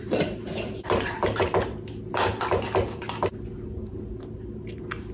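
A metal spoon stirring sour cream in a ceramic bowl: two runs of quick clinks and scrapes against the bowl that stop about three seconds in. A few faint ticks follow.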